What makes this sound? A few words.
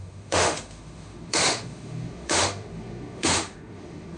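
hammer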